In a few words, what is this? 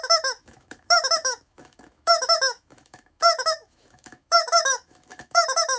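squeaky toy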